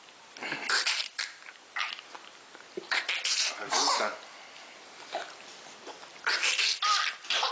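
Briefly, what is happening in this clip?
A toddler giggling in short, breathy bursts that come in several clusters, some of them sounding like little coughs.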